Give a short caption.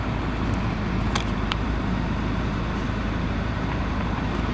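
Steady low rumble and hiss of a stationary car running, heard from inside the cabin, with a few faint clicks.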